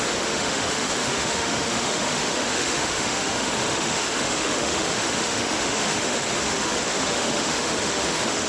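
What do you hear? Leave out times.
Small rocky river running fast through rapids: a steady, unbroken rush of white water.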